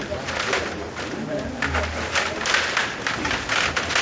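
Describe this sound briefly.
Stiga rod hockey game in play.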